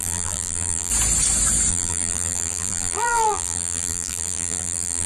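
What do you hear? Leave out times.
Steady low rush of a swollen river.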